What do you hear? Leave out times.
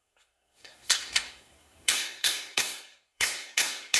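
Hammer blows on a heavy steel plate held over a bench vise, rolling its edge over.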